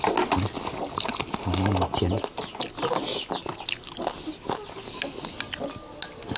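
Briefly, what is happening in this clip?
Spoons and utensils clinking and scraping against bowls and a serving pot during a meal: many small sharp clicks scattered throughout.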